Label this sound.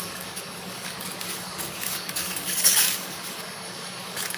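matchboxes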